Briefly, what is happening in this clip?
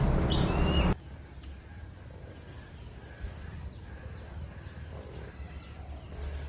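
Loud rustling and crackling with a few short, repeated chirps.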